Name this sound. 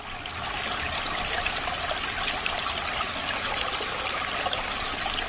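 rushing noise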